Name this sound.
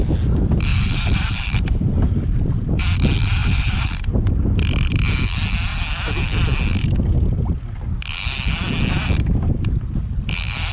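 fishing reel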